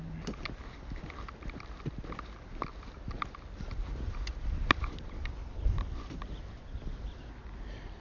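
Footsteps on a footbridge deck: irregular knocks and clicks, a few sharper taps around the middle, over a low rumble of handling noise on the body-worn camera.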